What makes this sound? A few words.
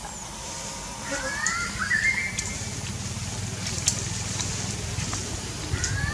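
bird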